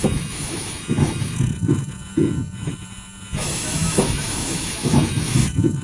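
Foldable N95 mask-making machine running: a thin, very high steady whine over an irregular low rumble, dropping off briefly near the start and again a little past the middle.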